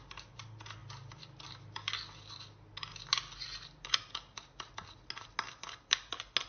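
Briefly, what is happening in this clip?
Metal spoon stirring a gritty paste of ground coffee, sugar and oil on a ceramic plate: irregular scraping.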